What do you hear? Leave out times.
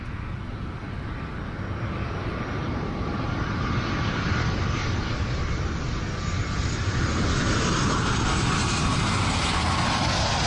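An airliner flying over.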